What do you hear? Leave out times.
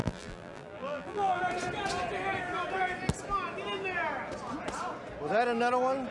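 Voices calling out at ringside.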